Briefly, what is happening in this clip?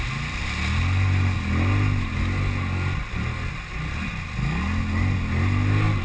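Polaris Sportsman 850 ATV's twin-cylinder engine revving up and down again and again as it drives through shallow water, with water splashing against the quad.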